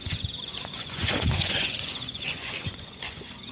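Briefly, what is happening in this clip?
An insect trilling high in short repeated bursts, over the outdoor background.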